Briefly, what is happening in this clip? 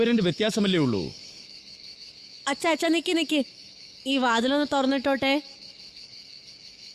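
Crickets chirring steadily as a high, even night-time background, with short spoken lines breaking in over it several times.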